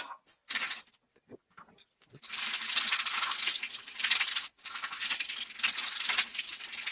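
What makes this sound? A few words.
file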